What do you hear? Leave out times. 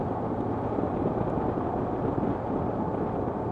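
Motorcycle engine pulling away and accelerating, its note stepping through several gear changes, with wind rush on the microphone growing steadily louder as speed rises.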